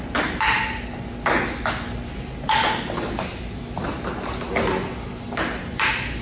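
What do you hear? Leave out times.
A table-tennis rally.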